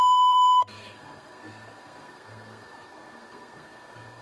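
Edited-in test-tone beep laid over a colour-bars screen: one loud, high, steady beep lasting under a second, cutting off sharply. After it a steady, fairly quiet background hiss.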